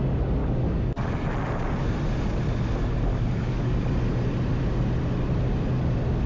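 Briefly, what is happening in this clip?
Steady wind rush on the camera microphone of a moving motorcycle, with a constant low engine drone underneath, as a Bajaj Dominar 400 is ridden at a steady speed.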